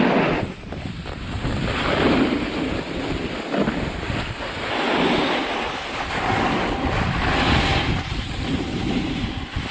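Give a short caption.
Snowboard edges scraping over packed snow, swelling and fading with each turn, mixed with wind rushing on the microphone.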